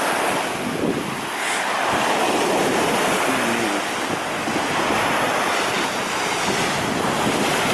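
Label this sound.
ocean waves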